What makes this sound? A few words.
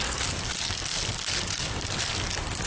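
paper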